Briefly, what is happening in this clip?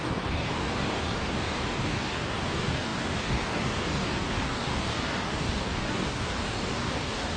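Waterfall cascading down a rock face.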